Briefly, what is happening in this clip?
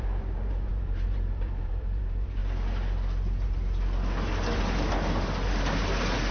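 Pickup truck engine idling with a steady low hum.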